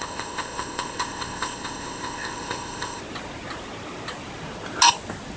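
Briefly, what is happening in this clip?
Metal tweezers clicking against a circuit board while tiny 0402 surface-mount resistors are placed.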